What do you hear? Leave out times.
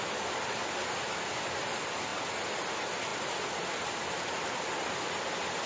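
Steady rain falling, an even hiss.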